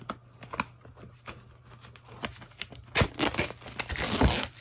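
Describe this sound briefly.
Plastic shrink-wrap torn and peeled off a cardboard product box, crinkling and rustling in irregular bursts with sharp crackles.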